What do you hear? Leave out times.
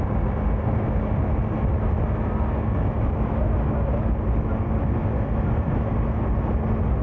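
Vehicle on the move: steady engine hum under a continuous low rumble of road and wind noise, unchanging throughout.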